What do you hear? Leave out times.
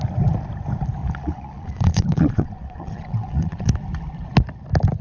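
Muffled underwater pool sound heard through a submerged camera: a low, uneven rumbling and sloshing of water with scattered sharp clicks and knocks.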